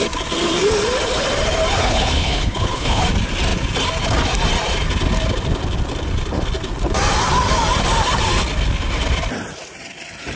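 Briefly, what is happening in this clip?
Electric dirt bike riding noise: wind buffeting the microphone.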